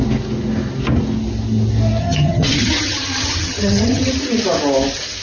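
Burger patties sizzling in hot oil in a frying pan, starting abruptly a little under halfway through, with a voice talking over the sizzle. Before that, a low steady hum with a few sharp clicks.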